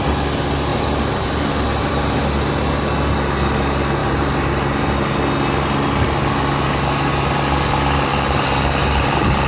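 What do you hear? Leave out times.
Kubota B2301 compact tractor's three-cylinder diesel engine running steadily at working speed, driving a rear snowblower that throws snow from its chute.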